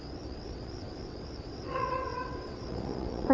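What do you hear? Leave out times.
Crickets trilling steadily.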